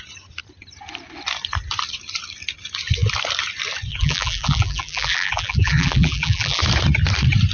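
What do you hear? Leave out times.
A donkey walking under a rider on dry, stubbly ground.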